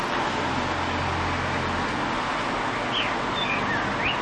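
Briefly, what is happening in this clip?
Steady outdoor rushing noise with a low rumble that swells and fades in patches.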